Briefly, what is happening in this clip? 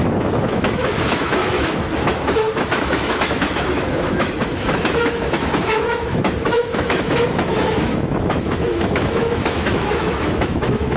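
Freight cars (gondolas and covered hoppers) rolling past close by: a steady, loud rumble of steel wheels on rail, with frequent clicks and knocks as the wheels pass over the rail joints.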